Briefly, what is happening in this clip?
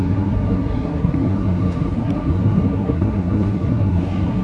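Steady mechanical hum of a machine running in the background, holding several constant tones over a low rumble.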